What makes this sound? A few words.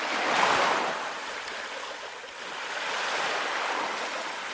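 waves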